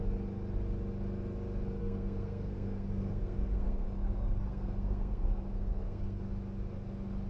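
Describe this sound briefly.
1973 VW Type 2 (T2) Devon camper van on the move, its freshly rebuilt air-cooled flat-four engine running at a steady, even pitch.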